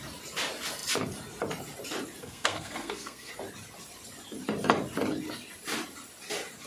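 Plastic clicks, knocks and rubbing from handling a washing machine's water inlet valve, its blue solenoid coil being pushed onto the white plastic valve body. Irregular taps, the loudest cluster about four and a half seconds in.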